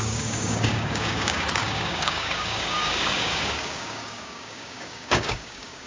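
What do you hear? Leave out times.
A car pulling in.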